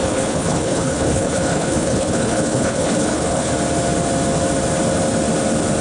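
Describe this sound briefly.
Steady jet engine and airflow noise inside the cabin of a Boeing 737-800 in flight, an even rushing drone with a low hum.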